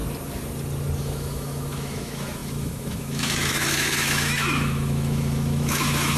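A Renault Scenic's 16-valve four-cylinder petrol engine idling steadily and smoothly. A louder rush of noise lasts about a second, starting some three and a half seconds in, and a short crackle comes near the end.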